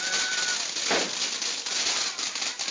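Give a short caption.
Fireworks: a spark fountain fizzing and crackling steadily.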